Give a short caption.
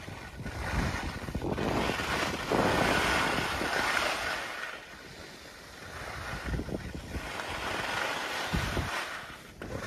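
Wind rushing over the microphone of a skier's handheld camera, mixed with skis scraping and carving on hard-packed groomed snow.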